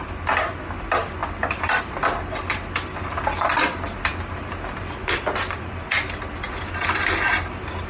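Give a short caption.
Hard plastic and metal parts of a medical computer cart clicking, knocking and rattling as it is assembled by hand.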